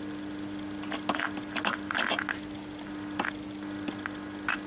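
Old AM clock radio's speaker giving a steady low hum, with a scatter of short crackles and clicks as a screwdriver touches points on its circuit board from about a second in.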